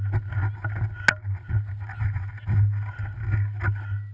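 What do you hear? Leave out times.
Skis scraping and hissing over packed snow, with a low wind rumble on the action camera's microphone.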